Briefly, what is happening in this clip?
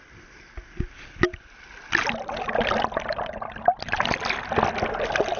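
Shallow creek water rushing over rocks, with a few knocks from handling the waterproof action camera.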